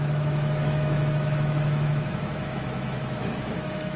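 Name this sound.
diesel railcar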